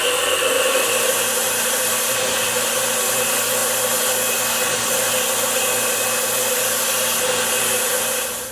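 CNC milling machine running while drilling into an aluminium part, with a steady hiss from its coolant spray. The sound cuts off abruptly near the end.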